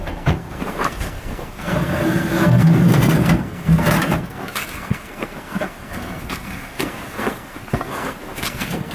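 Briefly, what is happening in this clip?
Irregular metal clunks and knocks as a sheet-metal wood stove, its pots and chimney pipe are handled and set up.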